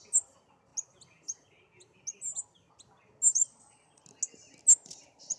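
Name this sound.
cardinal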